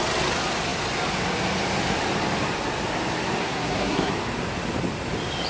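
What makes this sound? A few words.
go-kart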